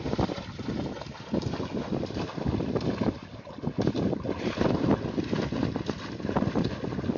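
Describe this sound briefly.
Water splashing and churning as a puppy and a larger dog swim and paddle, under wind buffeting the microphone in uneven gusts.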